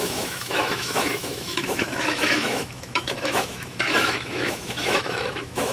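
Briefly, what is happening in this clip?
A long metal spatula scraping and stirring thick khichuri in a heavy metal pot over a wood fire.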